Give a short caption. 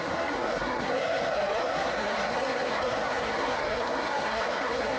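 Whine of an RC snowblower's 3660 brushless motor spinning the blower, over a rushing noise of snow being thrown.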